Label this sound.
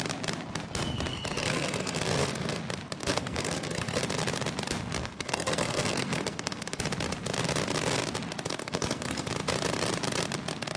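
fireworks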